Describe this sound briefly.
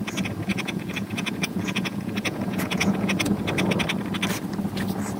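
Drawing pen hatching ink lines on sketchbook paper: faint, quick scratching strokes in rapid runs, over a faint steady low hum.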